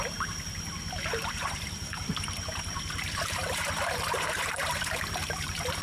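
Muddy water sloshing and trickling as a man wades chest-deep and shifts a long pipe, busiest in the middle of the stretch. Underneath, a motor runs steadily with an even low pulse.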